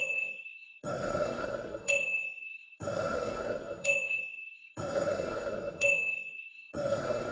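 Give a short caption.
A recorded burp followed at once by a bright ding, looped over and over.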